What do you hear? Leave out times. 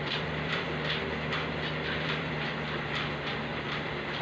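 Elliptical cross-trainer being pedalled.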